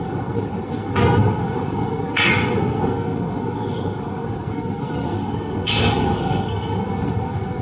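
Snooker balls being struck: three sharp clicks of cue and balls, about a second in, a second after that, and about six seconds in, each ringing out briefly.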